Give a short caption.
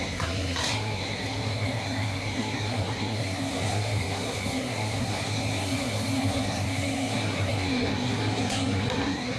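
Busy restaurant kitchen at the wok station.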